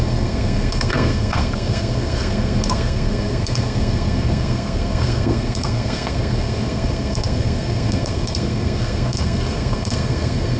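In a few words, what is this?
computer mouse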